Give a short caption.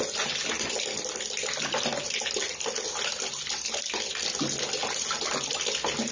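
Water running steadily into a plastic tub, with small splashes from a white domestic duck bathing and dipping its bill in it.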